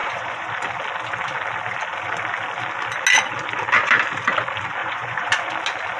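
A spoon stirring starch slurry in a measuring jug, clinking against the side: one sharp clink about two and a half seconds in, then a quick cluster of clinks a second later. Underneath is a steady sizzling hiss from the braise simmering in the pan.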